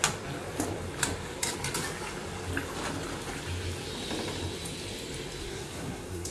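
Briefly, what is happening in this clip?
Oil sizzling steadily as stuffed wheat-dough snacks deep-fry in an aluminium kadai.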